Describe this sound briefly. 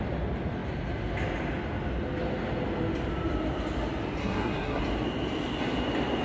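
R160 New York City Subway trains: one rumbles out of the station with a high whine that steps between two pitches.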